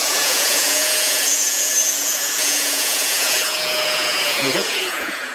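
Festool plunge router running and cutting a 5 mm deep circle into a wooden workpiece, its guide bush run around a circular template. The motor starts at once and is switched off about four and a half seconds in, its pitch falling as it winds down.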